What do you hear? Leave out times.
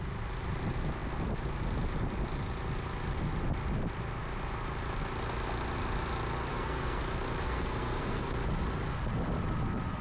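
Wind buffeting a motorcycle-mounted microphone at road speed: a heavy, steady low rumble, with the motorcycle's engine and tyre noise running beneath it.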